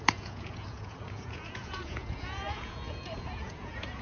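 A single sharp smack of a softball striking something about a third of a second in, the loudest sound by far, over outdoor noise; faint shouting voices follow from players and spectators.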